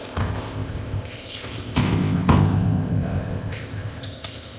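Volleyball being played in a large gym hall: a few sharp smacks of hands and arms striking the ball, the loudest about two seconds in, with a short high shoe squeak on the court floor near the end.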